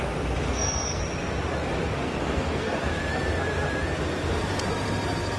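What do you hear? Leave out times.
Steady, loud rumbling din of a crowded exhibition hall around working RC construction models.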